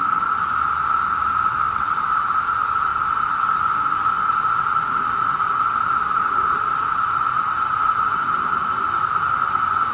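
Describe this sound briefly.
Chorus of periodical cicadas (Magicicada) singing: a loud, steady drone held at one pitch without a break.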